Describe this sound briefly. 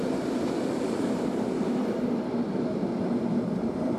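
TEM2 diesel-electric shunting locomotive running light, with no wagons.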